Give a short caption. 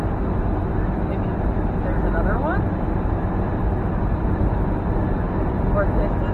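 Steady road and engine noise inside a semi truck's cab at highway cruising speed.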